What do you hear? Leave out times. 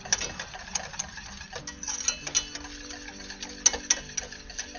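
Wire whisk stirring a thick sauce in a stainless steel saucepan, its wires scraping and clicking against the metal.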